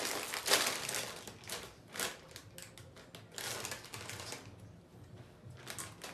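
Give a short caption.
A plastic bag of sweet potato chips being pulled open.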